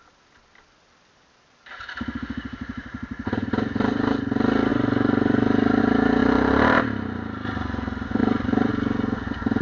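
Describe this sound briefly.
A few sharp knocks.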